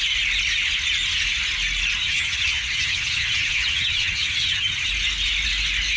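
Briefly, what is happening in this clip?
Continuous dense chirping of many small birds, a steady high-pitched chorus with no pauses.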